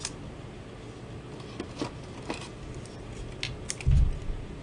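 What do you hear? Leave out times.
Trading cards and a clear plastic top loader being handled: scattered small clicks and scrapes of card stock and rigid plastic.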